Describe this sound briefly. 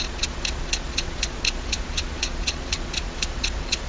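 Uncased Ingersoll pocket watch movement ticking.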